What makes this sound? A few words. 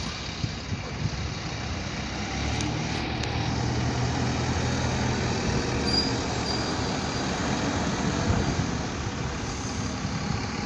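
bus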